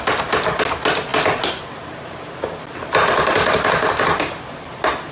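Plunger-style hand food chopper being pumped to chop nuts: a fast, rattling run of clacks, about six or seven a second, that stops about two seconds in, then a second burst of pumping a second later, and one last clack near the end.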